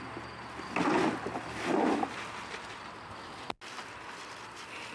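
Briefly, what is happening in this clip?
Ice cubes shaken out of a plastic bag into a plastic tub.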